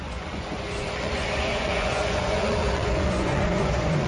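Low engine rumble of a nearby vehicle with a faint steady hum, slowly getting louder.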